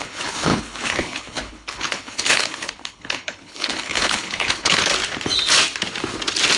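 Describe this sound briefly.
Brown kraft wrapping paper being folded back and pulled off a cardboard box by hand: continuous crinkling and rustling with sharp crackles.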